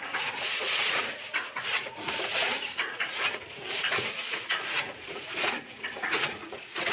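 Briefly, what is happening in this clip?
Hand-turned chaff cutter (kutti machine) chopping green fodder: its flywheel-mounted blades and gears give a fast, uneven run of metallic clacks and crunches.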